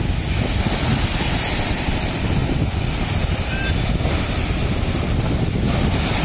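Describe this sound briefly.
Heavy surf breaking against a seawall of sand-filled geotextile bags, with wind buffeting the microphone.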